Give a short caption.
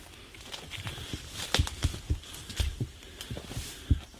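Walking through dense dry scrub: footsteps on leaf litter, twigs snapping, and branches scraping and brushing past.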